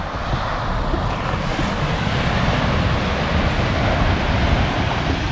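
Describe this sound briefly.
Wind rumbling on the camera microphone over a steady rush of surf.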